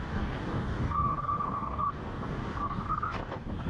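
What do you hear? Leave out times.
Wind rushing and buffeting over the microphone during a tandem paraglider flight.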